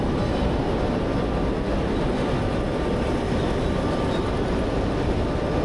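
Steady background noise of an industrial building: an even low rumble and hiss with faint steady hum tones, without any distinct knocks or events.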